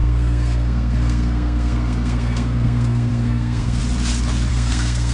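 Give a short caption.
Steady low machine hum, like an engine or generator running.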